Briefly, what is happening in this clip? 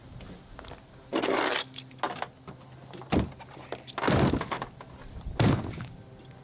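A folded baby stroller being loaded into a pickup truck bed.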